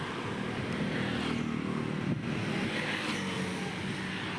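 Road traffic: a motor vehicle's engine running close by, a steady hum over traffic noise.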